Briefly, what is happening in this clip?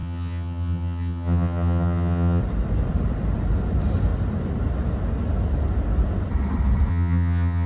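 Steady low rumble and hum inside a train carriage, with no speech.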